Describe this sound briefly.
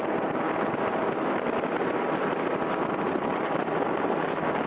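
Passenger speedboat under way at speed on the Mekong: a loud, steady mix of engine and wind noise on the microphone.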